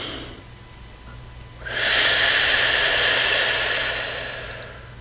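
A person breathing deeply: the tail of one breath at the start, then a long, slow breath of about three seconds that fades out gradually.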